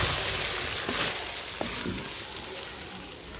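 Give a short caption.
Metal ladle stirring and scraping green beans and potatoes with spices in a clay pot.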